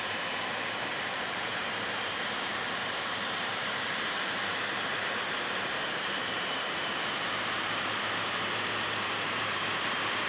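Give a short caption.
Boeing 777F freighter's GE90 turbofans at low taxi power close by: a steady jet whine over a rushing rumble, slowly getting louder.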